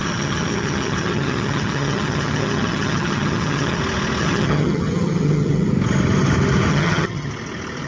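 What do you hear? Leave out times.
Heavy diesel engine of construction equipment running steadily.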